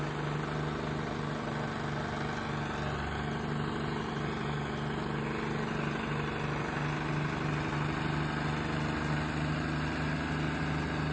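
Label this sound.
tractor engine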